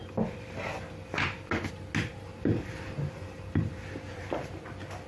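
Rolling pin rolling out dough on a floured worktop, knocking against the surface in a series of short, sharp taps at irregular intervals.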